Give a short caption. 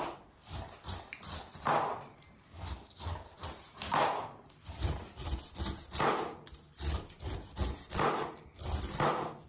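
Large kitchen knife sawing through the tough skin of a whole pineapple on a wooden cutting board.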